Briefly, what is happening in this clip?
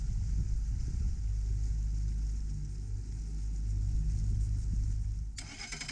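Mercury 275 hp four-stroke outboard engines idling with a steady low rumble.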